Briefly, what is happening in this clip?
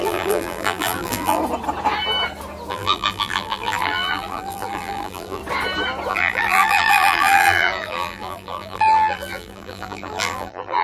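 Fancy bantam chickens clucking and calling.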